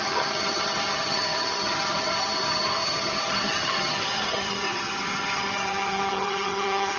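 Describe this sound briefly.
Homemade CNC router cutting wood with a 500 W spindle and a 2 mm two-flute straight bit: a steady spindle whine under the cutting noise, with the stepper motors whirring in repeated rising-and-falling glides as the axes trace a circle.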